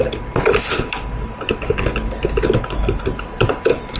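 Typing on a computer keyboard: a run of uneven key clicks, with a few sharper keystrokes near the start and about three and a half seconds in.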